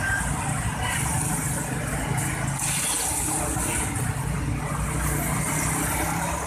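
Steady low rumble, engine-like, with a few faint clinks over it.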